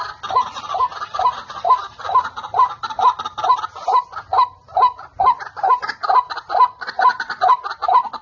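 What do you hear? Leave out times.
White-breasted waterhen calling.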